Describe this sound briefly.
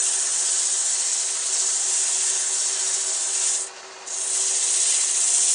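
120-grit foam-backed sandpaper sanding a wooden ball spinning on a wood lathe. The sanding comes in long loud stretches.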